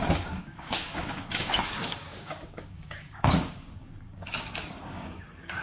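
Rustling and handling of a nylon golf-bag travel cover as a golf bag is pulled out of it, with one heavy thump about three seconds in as the bag is stood on the wooden floor. Further rustling of the bag's fabric and fittings follows.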